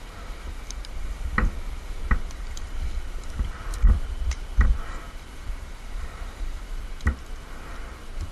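Climbing rope and rigging hardware being handled with gloved hands, giving a handful of sharp, irregular knocks and clicks, the loudest about halfway through.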